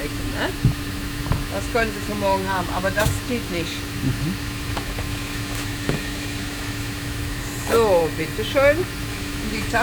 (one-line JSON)
{"title": "refrath, siebenmorgen, schuster", "description": "beim schuster, morgens - kundengespräch und arbeitsgeräusche von maschinen\nsoundmap nrw:\nsocial ambiences/ listen to the people - in & outdoor nearfield recording", "latitude": "50.96", "longitude": "7.11", "altitude": "76", "timezone": "GMT+1"}